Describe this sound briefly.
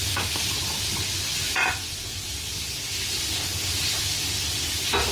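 Chef's knife tapping against a plastic cutting board as lemon peel is cut into thin strips.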